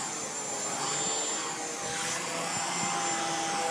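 Shark Apex UpLight DuoClean vacuum running steadily through its hose and pet-tool attachment as the tool is moved over carpet.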